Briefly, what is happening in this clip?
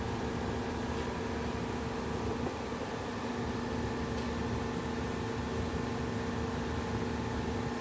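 A steady mechanical hum with a constant low tone and a low rumble under it, unchanging throughout.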